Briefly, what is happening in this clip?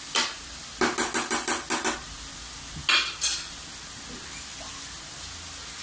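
Pork cubes with garlic and onion sizzling in a nonstick pan, frying in their own rendered fat, as a metal spoon stirs and scrapes them around the pan.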